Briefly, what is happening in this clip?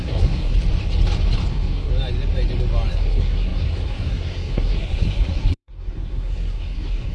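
Mahindra Bolero pickup driving, heard from inside the cab: a steady low engine and road rumble.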